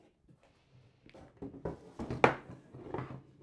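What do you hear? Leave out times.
Cardboard packaging and plastic wrapping rustling and crinkling as a folded wooden studio easel is lifted out of its box. Irregular sharp knocks of the wooden frame against the box come through.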